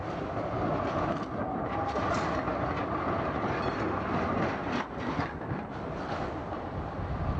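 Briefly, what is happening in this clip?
Older GVB Amsterdam articulated trams running past on street track, their steel wheels clattering over rail joints and points.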